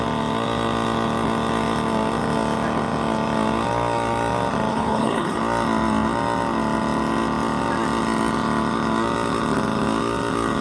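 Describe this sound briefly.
Hybrid gasoline-engine multirotor drone in flight: its onboard gasoline engine and rotors run with a steady, even pitch.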